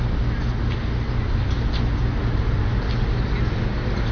一品公園, Hsinchu City - Birds call
in the park, Birds call, Binaural recordings, Sony PCM D100+ Soundman OKM II
East District, Hsinchu City, Taiwan, 21 September 2017